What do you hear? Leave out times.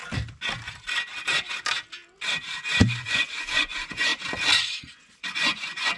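Bow saw cutting through a log on a sawbuck: repeated back-and-forth rasping strokes in two runs.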